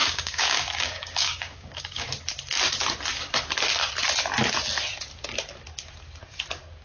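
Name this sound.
foil wrapper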